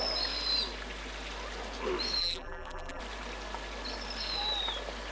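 Three short, thin, high-pitched chirps, each falling slightly in pitch, over a steady hiss.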